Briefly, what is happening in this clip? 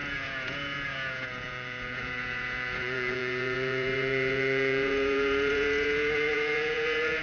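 Kohler-powered Prototype 1 race car engine at full throttle, heard from the cockpit. It pulls hard up through the gears.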